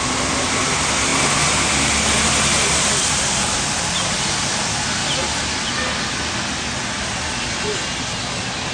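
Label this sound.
traffic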